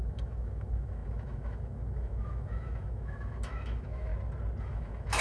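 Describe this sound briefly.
Hand wire strippers working on a fluorescent ballast's lead wires: a few faint clicks.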